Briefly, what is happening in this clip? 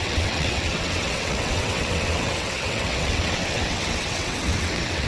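Kalambo River water rushing over rock rapids: a steady hiss, with wind buffeting the microphone as a fluttering low rumble.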